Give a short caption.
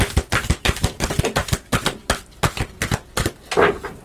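A deck of tarot cards being shuffled by hand.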